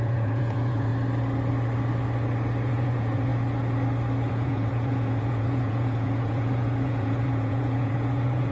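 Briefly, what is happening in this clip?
A 2011 Gleaner R55 combine running steadily while its unloading auger pours wheat into a grain truck's trailer: an even machine drone with a strong low hum.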